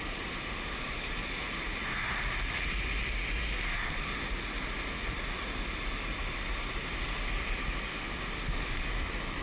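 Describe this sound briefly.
Wind buffeting the action camera's microphone as the rider swings through the gorge, over the steady rush of a whitewater river below.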